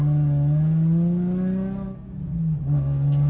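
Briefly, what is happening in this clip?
Nissan 350Z's 3.5-litre V6 heard from inside the cabin while drifting.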